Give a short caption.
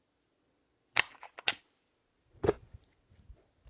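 Clicks, taps and crackles of small plastic and glass containers being handled over a glass dish of slime.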